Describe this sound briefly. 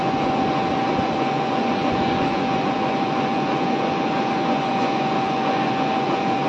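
Richpeace automatic template sewing machine running, its head stitching along a collar template with a loud, steady mechanical whirr.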